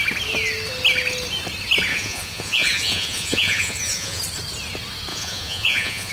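Wild birds calling: one bird repeats a short call that starts high and slides down, about once a second, over faint higher twittering from other birds. A little before the end a different, lower call sets in.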